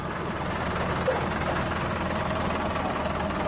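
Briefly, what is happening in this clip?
A motor vehicle's engine idling steadily, with a constant high whine over it.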